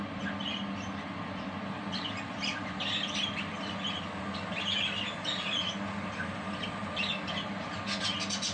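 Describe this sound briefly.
Budgerigars chirping and chattering in short scattered calls over a steady hum.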